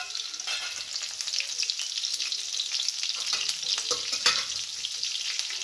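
Green chilli pieces sizzling in hot oil with cumin and mustard seeds: a steady, dense crackle with a few sharp pops.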